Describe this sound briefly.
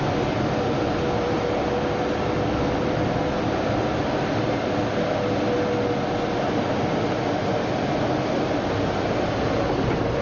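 Steady cabin noise of a military patrol vehicle driving at night: engine and road noise with a steady whine running through it.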